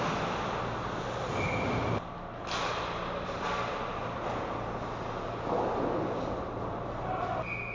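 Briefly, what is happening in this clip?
Ice hockey play: skates scraping the ice and sticks and puck clattering, with about five sharp knocks and a couple of brief calls, over a steady low hum.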